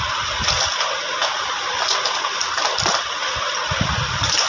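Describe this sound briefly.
Light clicks and taps of small cosmetic items and plastic cases being handled and set down, with a few dull knocks, over a steady hiss.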